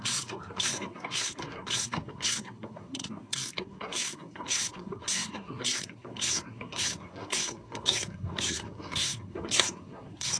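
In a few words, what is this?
ratchet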